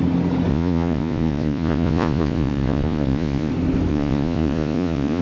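A boat's engine running with a steady low hum, over wind and sea noise.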